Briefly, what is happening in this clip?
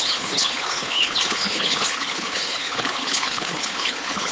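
A thin stream of water from a miniature hand pump pouring and splashing steadily into a small pool.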